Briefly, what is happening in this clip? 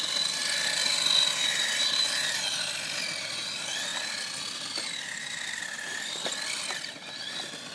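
LaTrax Rally RC car's electric motor and geared drivetrain whining, the pitch rising and falling several times with the throttle as the car drifts. Its tape-wrapped tyres make a hiss as they slide over the gravelly asphalt.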